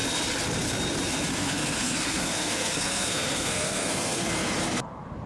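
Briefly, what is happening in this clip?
NZR Ja class steam locomotive Ja 1271 and its carriages passing close by, a loud, steady rush of wheels and running gear.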